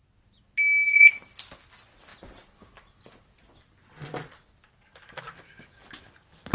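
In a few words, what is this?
shot timer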